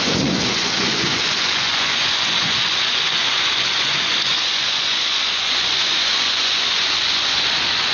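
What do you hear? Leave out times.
Heavy rain falling steadily.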